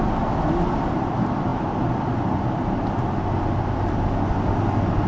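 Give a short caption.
Mercedes-AMG GLC 43's 3.0-litre V6 biturbo engine and tyres, the car driving at a steady pace on the road; the engine note holds low and even, shifting slightly in pitch a couple of times.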